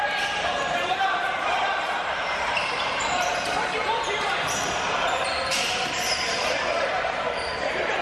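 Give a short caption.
Rubber dodgeballs being thrown and bouncing off a hardwood gym floor and walls, amid a constant din of many players' overlapping shouts and calls, echoing in a large hall.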